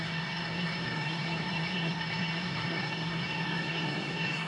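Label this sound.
lathe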